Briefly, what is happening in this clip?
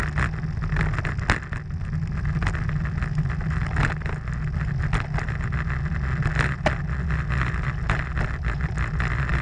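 Wind rushing over the microphone of a camera mounted on a moving road bike: a loud, steady rumble with many small knocks and rattles.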